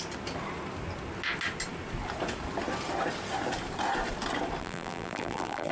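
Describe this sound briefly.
A spatula stirring and scraping thick tomato masala in a nonstick kadhai, working in spice powders. A few sharp knocks of the spatula against the pan.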